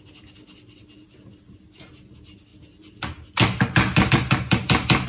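Round metal flour sieve knocked rapidly against a stainless steel mixing bowl to shake flour through, about six sharp taps a second starting a little over three seconds in; before that only faint rustling of the sieve.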